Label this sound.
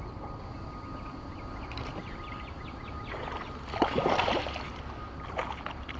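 fish splash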